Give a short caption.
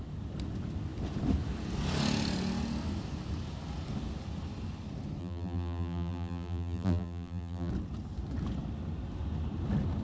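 Car engine and road noise heard from inside the cabin while driving slowly on a rough, narrow road, a steady low rumble with a few knocks.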